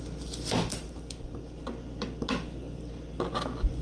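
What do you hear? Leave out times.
Kitchen knife cutting an English cucumber on a plastic cutting board.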